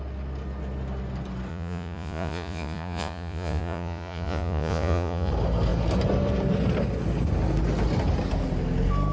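JCB 409 wheel loader's diesel engine running under load as it pushes snow with its V-plow, growing louder as it comes close, with scraping of the plow and snow in the middle. Near the end the engine revs up and down and a short beep repeats about once a second, like its reversing alarm.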